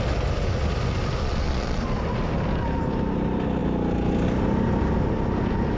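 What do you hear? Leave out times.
Go-kart engine running hard at racing speed, heard from the driver's seat.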